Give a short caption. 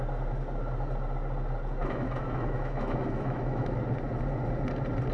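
Foxbat A22LS light aircraft's four-cylinder Rotax 912 engine and propeller running steadily, heard from inside the cockpit through a landing.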